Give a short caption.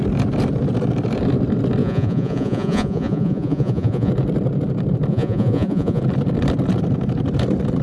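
Luge cart's wheels rolling down the concrete track, a steady loud rumble with a few faint clicks.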